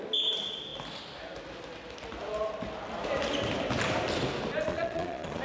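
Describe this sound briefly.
Floorball game sounds in an echoing sports hall. Players shout and call out over repeated sharp clacks and knocks of sticks and the plastic ball.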